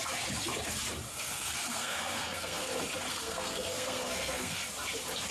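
Handheld shower head spraying water onto a wet dog's legs and into a shallow pool of bathwater in a tub: steady running water, with a brief louder noise about half a second in.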